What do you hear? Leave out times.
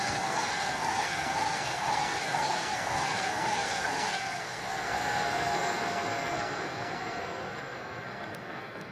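Class 390 Pendolino electric train passing at speed.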